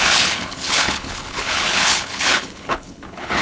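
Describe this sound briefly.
Soaked kitchen sponges squeezed and kneaded by gloved hands in a basin of foamy green liquid soap: irregular wet squelches and foam crackles.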